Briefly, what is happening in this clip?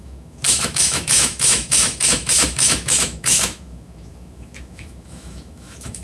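1930 Corona Sterling manual portable typewriter being typed on.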